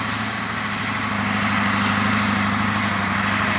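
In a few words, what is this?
truck engine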